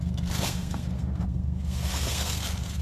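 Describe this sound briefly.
An engine idling with a steady low hum.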